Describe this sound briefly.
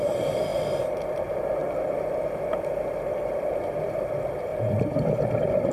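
Underwater scuba breathing.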